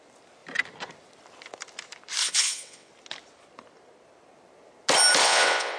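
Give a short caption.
Clicks and rattles of a gun being handled.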